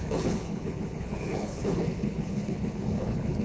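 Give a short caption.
Korail Mugunghwa-ho passenger train running at speed, heard from inside the carriage: a steady rumble of wheels on rail with a constant hum and scattered clicks and squeaks.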